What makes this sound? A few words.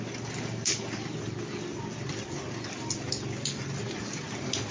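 rain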